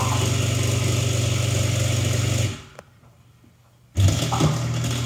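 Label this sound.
dishwasher drain pump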